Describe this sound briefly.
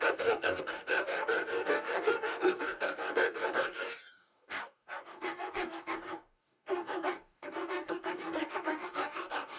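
Hand saw cutting wood in rapid back-and-forth strokes.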